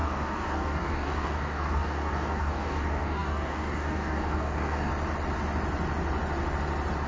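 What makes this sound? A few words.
tractor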